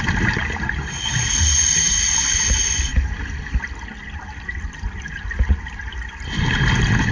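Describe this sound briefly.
A scuba diver breathing through an open-circuit regulator underwater: a rush of exhaled bubbles.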